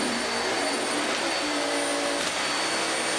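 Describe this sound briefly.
Dyson Animal Ball 2 (UP24) upright vacuum cleaner running with its brush head pushed over carpet: a steady high-pitched motor whine over the rush of suction.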